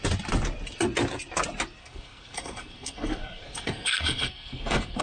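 Irregular clicks, knocks and rustling of people moving about in a small plane's cabin and pulling off their headsets. There is no engine running.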